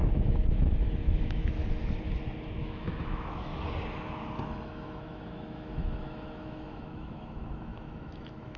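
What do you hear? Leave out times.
Outdoor traffic sound: vehicles go by a few times over a steady engine hum, with wind rumbling on the microphone.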